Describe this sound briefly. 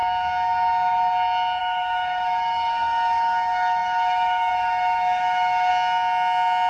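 Locomotive's two-tone horn sounded in long blasts as the train approaches.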